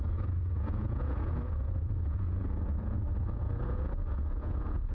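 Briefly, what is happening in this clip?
Autocross car's engine heard from inside the stripped, caged cabin, running loud and revving up and down as the car drives.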